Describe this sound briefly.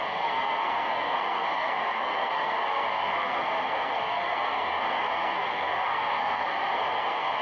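Steady, even rushing noise on an old match soundtrack, with no swells or sudden sounds.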